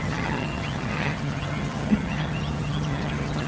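Outdoor ambience with birds chirping, and a dull thud about every two seconds, twice.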